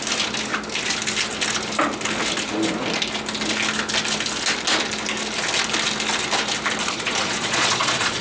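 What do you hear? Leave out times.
Plastic packaging crinkling and rustling as a small plastic pouch is cut and pulled open with a pocket knife, with a few sharper crackles.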